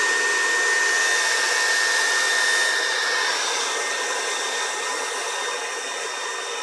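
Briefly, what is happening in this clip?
Revlon hand-held hair dryer running steadily, its fan noise carrying a high, even whine while it blows into a plastic water bottle.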